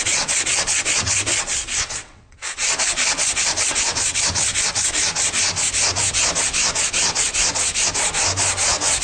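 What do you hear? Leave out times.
Hand sanding of auto body filler with sandpaper on a sanding block: quick, even back-and-forth strokes in four runs, with short pauses between them.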